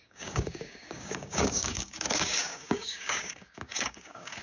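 Phone handling noise: scratchy rustling and a few sharp small knocks as the phone is moved against a window screen.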